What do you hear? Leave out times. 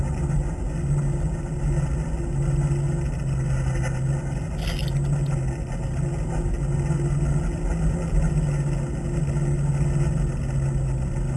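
A trolling sportfishing boat's engine and propeller running as a steady low hum, heard underwater through a GoPro's waterproof housing over a steady rush of water noise.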